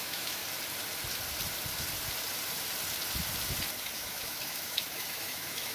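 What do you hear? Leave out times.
Heavy rain pouring down steadily: a dense, even hiss dotted with the ticks of single drops.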